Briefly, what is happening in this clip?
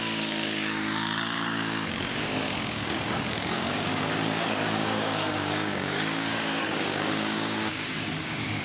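ATV engines running and revving as quads race over snow. The engine note holds and shifts in pitch, and changes abruptly several times.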